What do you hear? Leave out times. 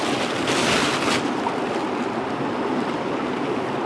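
River water rushing steadily over rocks.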